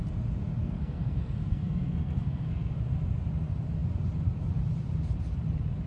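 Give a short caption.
A column of motorcycles riding past in a steady, low engine rumble.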